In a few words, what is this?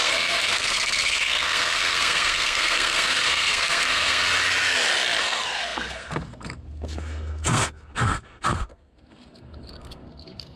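power tool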